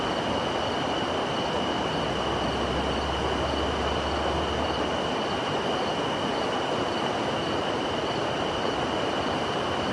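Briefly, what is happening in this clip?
Steady outdoor night ambience.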